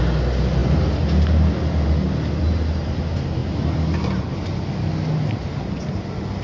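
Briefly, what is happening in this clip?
A motor vehicle's engine running close by.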